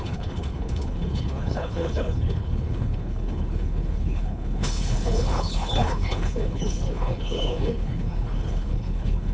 Setion Xinglong Road, Taipei, Taiwan. - Bus
On the bus, 29.09.2020 13:21 Taipei/Taiwan.
Zoom iQ7, iPhone XR
29 September 2020, ~13:00